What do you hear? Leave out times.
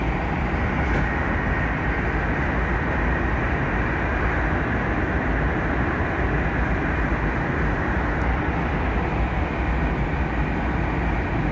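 Cabin noise inside a Hokkaido Shinkansen bullet train running at speed: a steady, loud rumble and rush from the wheels and the air outside.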